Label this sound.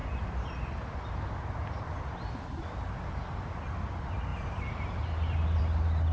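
birds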